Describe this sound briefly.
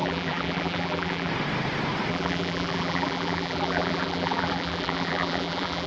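Swollen, rain-fed river in flood spilling over a low ledge across its channel: a steady, loud rush of churning water.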